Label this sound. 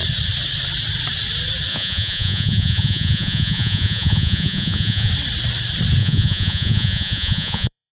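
insects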